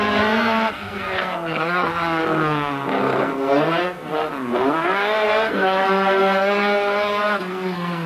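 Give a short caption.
Race car engines at high revs, the pitch climbing and dropping again and again with gear changes and lifts on the throttle as a car drives a twisting course.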